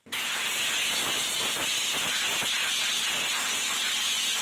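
Compressed-air blow gun blowing off a rear drum-brake backing plate and hub: a loud, steady hiss of air. It stops for a moment right at the start, then runs on and cuts off sharply near the end.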